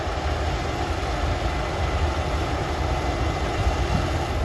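Case IH Axial-Flow combine harvester running steadily as it cuts wheat, a continuous even engine and machinery rumble.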